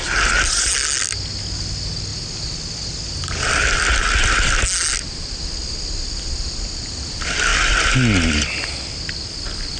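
Spinning reel whirring in three bursts of about a second each as a hooked fish is played in, with crickets chirping steadily.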